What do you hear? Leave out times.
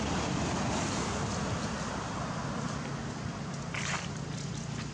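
A motor vehicle's engine passing by.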